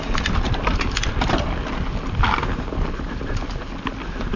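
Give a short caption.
Mountain bike rolling down a dirt trail: a steady low rumble of tyres and air, broken by many sharp, irregular clicks and rattles from the bike over bumps.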